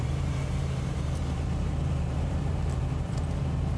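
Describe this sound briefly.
Inside the cab of a 1987 diesel Toyota Land Cruiser at highway speed: the diesel engine's steady low drone under a constant wash of road and wind noise.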